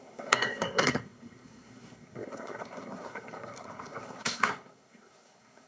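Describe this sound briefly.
A pot of rosé tteokbokki simmering: the creamy sauce bubbling, with kitchen scissors snipping green onion into it and clinks of utensils against the pot.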